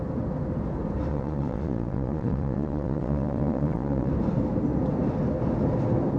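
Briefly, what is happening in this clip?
KRL electric commuter train heard from inside the carriage.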